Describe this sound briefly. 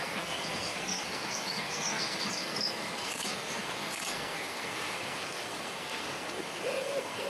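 Outdoor ambience with birds.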